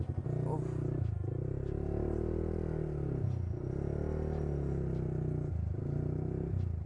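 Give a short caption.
Yamaha R15 V3's 155 cc single-cylinder engine running as the motorcycle is ridden. Its pitch rises and falls several times with the throttle.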